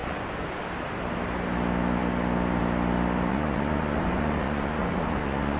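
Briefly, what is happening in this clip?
FPV racing quadcopter's motors and propellers humming at a steady pitch under a constant hiss of radio static.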